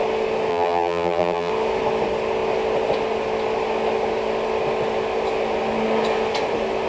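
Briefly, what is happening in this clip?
Running sound of a Seibu New 2000 series electric train at high speed, heard from inside the car. It is a very loud, steady hum over wheel-and-rail noise, with scattered clicks and knocks.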